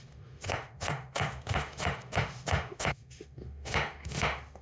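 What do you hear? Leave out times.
Kitchen knife dicing an onion on a wooden cutting board.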